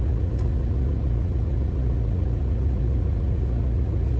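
Audi A3 8P engine idling steadily, a low even hum heard from inside the cabin.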